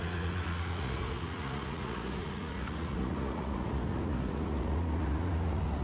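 Street traffic: car engines and tyres going by, swelling as a car passes close about five to six seconds in.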